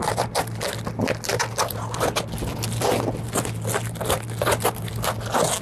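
Hands picking, scratching and tearing at the tape and flaps of a small cardboard shipping box: a long run of irregular crackles, scrapes and short rips. A steady low hum sits underneath.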